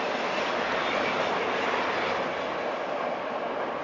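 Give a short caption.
Noise of a passing vehicle that builds steadily to a peak, with a low tone that drops in pitch as it passes.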